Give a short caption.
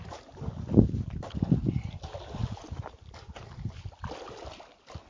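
Muddy pond water sloshing and splashing as a man wades through it, flinging handfuls of lime from a basin across the surface to disinfect the pond.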